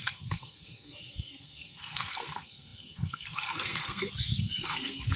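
Small, irregular splashes and trickles of water as hands stir and feel about in shallow standing water, groping along the bottom.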